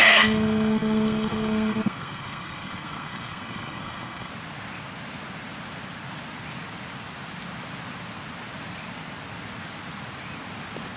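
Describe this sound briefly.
Wild junglefowl clucking call sounded as a hunting lure.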